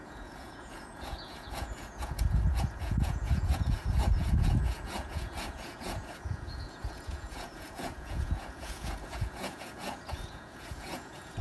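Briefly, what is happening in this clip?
Hand saw cutting through a tree branch in steady, repeated back-and-forth strokes, with bouts of low rumble now and then.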